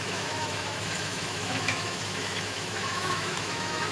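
Hot oil sizzling steadily in a pan as eggs with tomato and onion fry, with a spatula moving through the pan.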